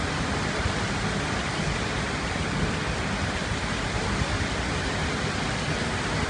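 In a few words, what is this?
waterfall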